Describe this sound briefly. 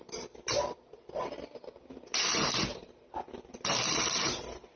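Electric arc welder striking short welds on a steel frame.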